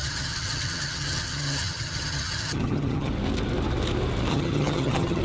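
Dirt late model race car's V8 engine idling with a low, uneven note. About three seconds in it becomes louder and fuller as the car rolls away slowly.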